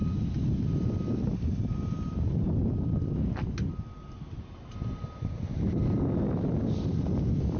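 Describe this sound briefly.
A vehicle's backup alarm beeping at an even pace, one steady pitch. Two spells of loud low rumbling.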